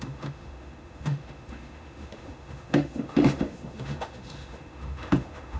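A handful of separate sharp knocks and taps of small objects being handled at a tabletop, the loudest two close together about three and three and a half seconds in.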